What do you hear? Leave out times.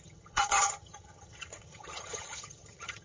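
Shallow seawater splashing and trickling in irregular bursts.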